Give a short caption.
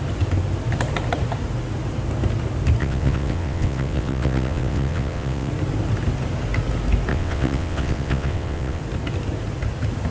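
Typing on an NJ68 mechanical keyboard fitted with Boba U4 silent tactile switches and DSA keycaps: soft, muffled keystrokes in a quick, irregular run, over a steady low hum.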